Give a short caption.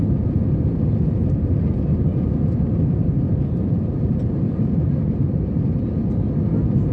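Steady low rumble of an Airbus A320's jet engines and rushing airflow, heard inside the passenger cabin during the climb after takeoff.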